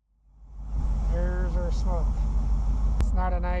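Ford 460 big-block V8 idling with a steady low rumble, fading in over the first second. A single sharp click sounds about three seconds in.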